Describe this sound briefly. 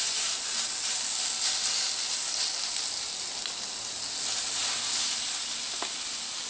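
Diced raw chicken and bacon-wrapped sausages sizzling as they are laid onto the hot ridged grill plate of a Silvercrest PD-8919 raclette grill.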